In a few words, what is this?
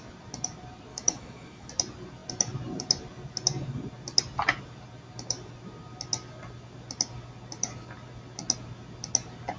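computer clicks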